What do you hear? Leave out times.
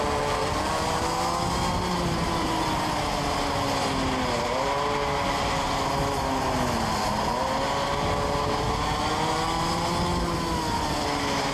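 A go-kart driven hard around a track. Its motor note climbs in pitch along each straight and drops sharply into each corner, again and again.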